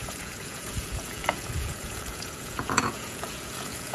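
Diced sausage sizzling as it fries in hot oil with onion in a saucepan, with a steady hiss and a spoon knocking against the pan a few times as it stirs.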